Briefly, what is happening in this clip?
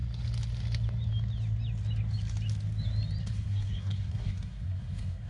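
Water hyacinth clumps torn out of wet mud by hand: rustling, crackling and squelching of leaves, roots and mud. Under it runs a steady low hum, and small birds chirp now and then.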